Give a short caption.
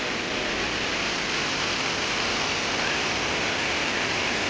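Waterfall.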